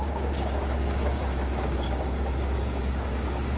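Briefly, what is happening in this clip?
Heavy diesel construction machinery running steadily under load, with a strong low rumble.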